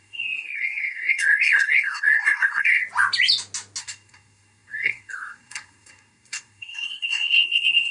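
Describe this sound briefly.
White-rumped shama (murai batu) singing: phrases of rapid, varied whistled notes, including long runs of quick falling notes, separated by short pauses, with sharp clicks between phrases.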